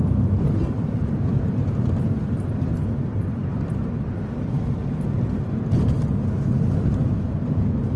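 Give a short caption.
Steady rumble of a car driving on a paved road, heard from inside the cabin: engine and tyre noise with a few light knocks.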